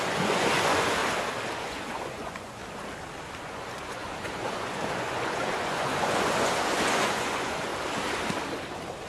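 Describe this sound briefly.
Ocean surf: a rushing hiss of waves breaking and washing in, swelling and fading several times.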